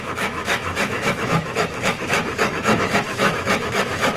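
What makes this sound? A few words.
surform plane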